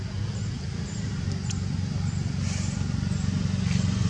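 A motor engine running steadily, slowly growing louder. Faint high chirps repeat about every half second.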